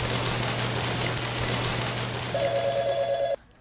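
A steady hiss-like ambience with a low hum. Near the end a telephone rings with a steady tone for about a second, then everything cuts off suddenly as the call is answered.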